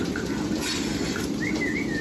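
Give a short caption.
Milking parlour machinery running with a steady rumble, overlaid with irregular metallic clicks and clanks as milking clusters are handled and attached to cows' udders.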